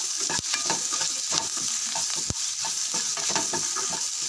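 Chopped onions frying in hot oil in a kadai with a steady sizzle and crackle, stirred with a steel spatula that scrapes the pan and knocks against it sharply twice. The onions are frying well, close to done before the cooked drumstick leaves go in.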